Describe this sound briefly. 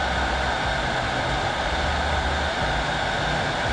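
Heat gun blowing hot air steadily, a constant rush, heating a plastic tube to soften it so it can be bent and fitted.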